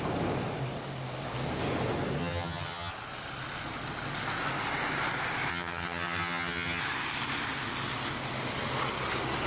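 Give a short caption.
Hummer 4x4 engine running at low speed, a steady low hum that swells and fades, under a broad rushing noise of wind and tyres.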